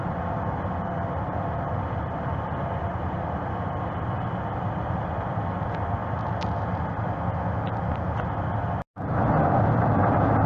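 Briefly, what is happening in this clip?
Large car ferry's engines and propellers working as it manoeuvres close to the quay.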